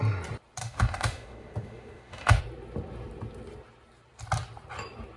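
A kitchen knife cutting through a raw rabbit's rib cage and backbone on a wooden cutting board: a run of irregular sharp knocks and cracks, the loudest about two and a half seconds in.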